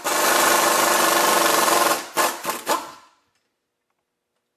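Pneumatic impact wrench hammering on a bolt that holds the hub to a brake rotor, loosening it. It runs steadily for about two seconds, then gives a few short bursts.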